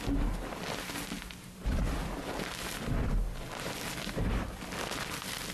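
Soft dyed gym chalk crushed by hand: about four squeezes, each a soft thump with a crumbly crunch, the second the loudest.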